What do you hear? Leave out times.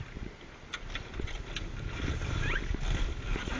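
Wind buffeting the microphone and water against the hull of a wooden Scorpion sailing dinghy, with rustling and knocks of gear and clothing.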